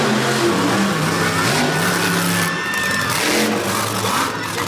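Monster truck engine revving as the truck drives and turns on the dirt track, its note rising and falling in pitch several times.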